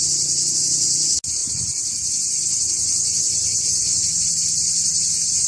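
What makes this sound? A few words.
insects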